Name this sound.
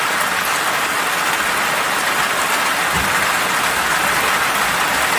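rain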